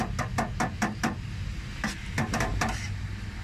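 Cleaver chopping cooked meat on a steel griddle: quick, even knocks about five a second, then a few slower strokes that stop about two and a half seconds in.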